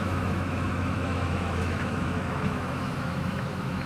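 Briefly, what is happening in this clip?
Hyundai excavator's diesel engine running steadily as the machine works its boom and bucket, a constant low drone.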